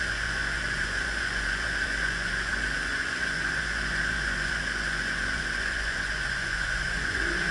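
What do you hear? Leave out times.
Water rushing steadily through the open paddles of a canal lock's upper gates as the lock chamber fills.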